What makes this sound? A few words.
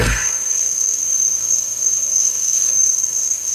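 wooden pole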